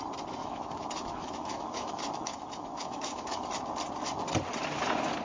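Pressurized Coleman Peak 1 gasoline lantern burning with a steady hiss, its tank freshly pumped up, with many sharp irregular crackles over it.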